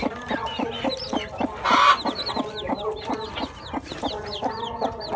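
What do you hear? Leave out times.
A broody hen clucks steadily on the nest while newly hatched chicks peep rapidly in high, short chirps. A few louder calls stand out.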